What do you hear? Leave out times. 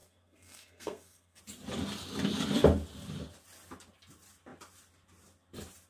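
Broom sweeping a hardwood floor.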